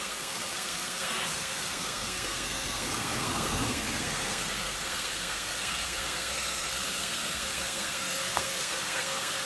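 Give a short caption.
Vacuum running steadily with a constant hum, its hose nozzle set beside the entrance of an underground yellow jacket nest to suck up the wasps. Three short runs of quick, evenly spaced sharp clicks cut through the running noise.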